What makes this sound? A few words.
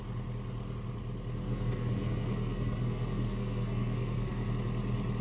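excavator engine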